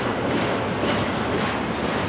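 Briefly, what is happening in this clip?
Double-stack intermodal freight cars rolling past: steady wheel-on-rail noise with a regular clickety-clack over the rail joints.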